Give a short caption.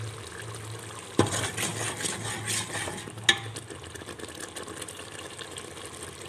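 A steel spoon stirs and scrapes tomato, ginger and garlic paste frying in a metal pot.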